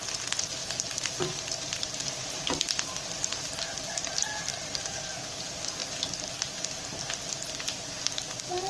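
Huauzontle patties frying in shallow oil in a nonstick pan: a steady sizzle with frequent small pops and crackles.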